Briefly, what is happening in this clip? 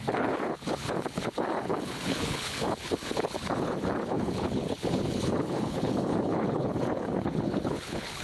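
Wind buffeting the microphone over water rushing and splashing past the hulls of a small sailing catamaran under way.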